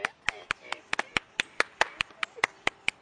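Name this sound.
clicks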